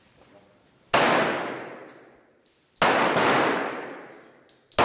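.45 ACP pistol shots: three loud reports about two seconds apart, with a second shot close behind the middle one. Each echoes on for about a second under the covered firing line.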